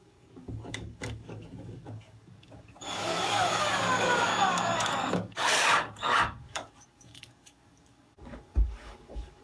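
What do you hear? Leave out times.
Knocks, thumps and scraping from the wooden infrared sauna's roof and panels as they are shifted to square the roof.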